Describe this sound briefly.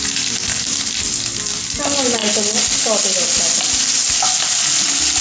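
Coconut pieces, curry leaves and chillies sizzling steadily in hot coconut oil in a ceramic-coated wok.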